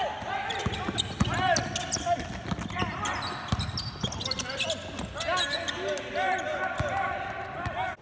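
Basketball practice on a hardwood court: a ball bouncing several times, sneakers squeaking in short chirps, and players' voices calling out.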